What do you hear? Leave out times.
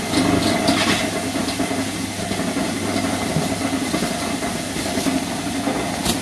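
A motor running steadily with a low, even drone.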